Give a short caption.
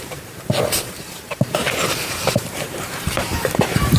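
Thick ragi (finger-millet) dough being stirred and pressed in an aluminium pot.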